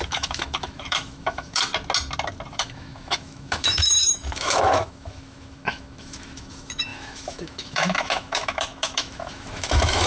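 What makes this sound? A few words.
cordless drill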